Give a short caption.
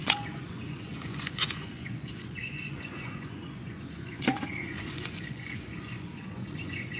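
About five sharp knocks as limes, a knob of root and lemongrass stalks are dropped one after another into an unglazed clay pot and hit its inside, some knocks with a short ring.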